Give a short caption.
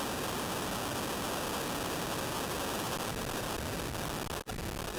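Loud, steady rush of air over the onboard camera microphone of a homemade model rocket in flight.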